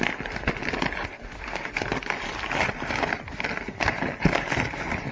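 Kraft paper flour bag crinkling and rustling as it is gripped and handled, a dense run of irregular crackles.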